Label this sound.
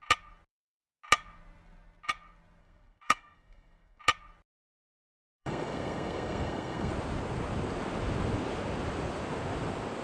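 ocean waves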